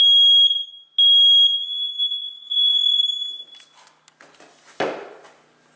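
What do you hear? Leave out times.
Hardwired ceiling smoke alarm sounding on its test button.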